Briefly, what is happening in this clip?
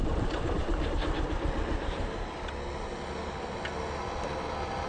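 Wind buffeting the microphone over a Bajaj Pulsar 220F's single-cylinder engine and tyres on a dirt road.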